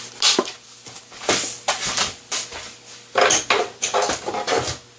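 Small kitchen handling noises: one sharp click about half a second in, then soft scattered knocks and rustles.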